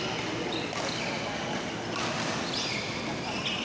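Badminton rally sounds: sharp racket-on-shuttlecock hits about a second in and again about two seconds in, with short high squeaks of court shoes on the floor.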